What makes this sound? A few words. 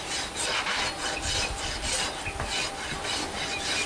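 hoof rasp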